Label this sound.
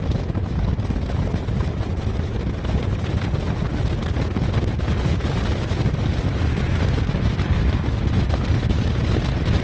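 car road noise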